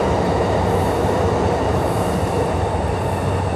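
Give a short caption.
A train passing.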